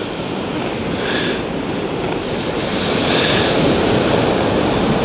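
Surf washing on a shingle beach with wind rushing over the microphone, the rush swelling gradually.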